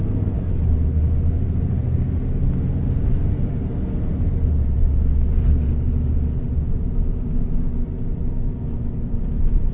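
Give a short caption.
The Caterpillar C13 ACERT diesel of a 2009 NABI 416.15 transit bus, heard from the rear of the cabin.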